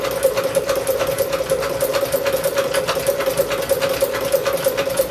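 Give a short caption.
1908 Singer 29-4 treadle sewing machine stitching through leather strips, a fast, even clatter of stitches over a steady hum.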